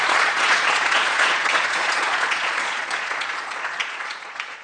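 Audience applauding, a dense patter of many hands clapping that gradually fades away toward the end.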